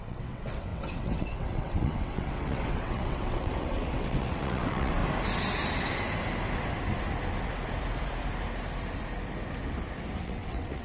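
Plasser & Theurer Stopfexpress 09-3X track-tamping machine and its maintenance cars rolling past close by: a steady rumble of engine and wheels on rail that builds to its loudest about five and a half seconds in. A brief hiss comes at that peak, and a few faint short wheel squeaks sound.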